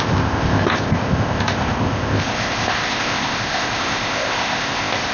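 Mountain stream rushing: a steady wash of water noise, with a few faint clicks about half a second in.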